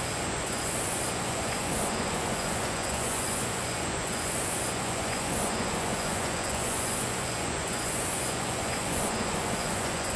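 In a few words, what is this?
insects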